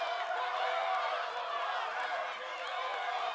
Speech > Conversation / Crowd
Group of people (bit more than 20) yelling and screaming at an fight (acting, of course). Gear: Zoom H4n Built in XY Mics